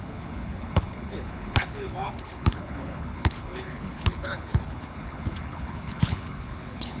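A basketball being dribbled on a hard court: about ten sharp bounces, one roughly every second, with low voices in between.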